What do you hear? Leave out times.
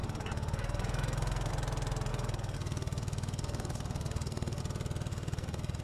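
Small engine of a wooden river boat running steadily at cruising speed, driving the boat along the river. It makes an even, loud drone.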